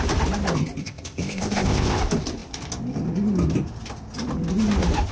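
Racing pigeons cooing: a run of low coos, each rising and falling in pitch, about one every second or so, the last one near the end the loudest.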